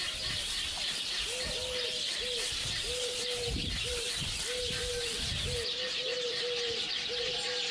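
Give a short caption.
Birds calling over open farmland.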